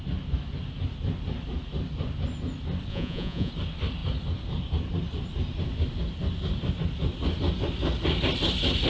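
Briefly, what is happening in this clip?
A steam locomotive working a train as it draws near: rapid exhaust beats and wheels clattering on the rail joints, with a hiss of steam, growing steadily louder.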